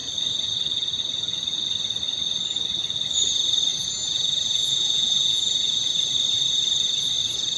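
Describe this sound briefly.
Night insects, crickets or similar, trilling steadily in a continuous high-pitched chorus, swelling and dipping slightly in level.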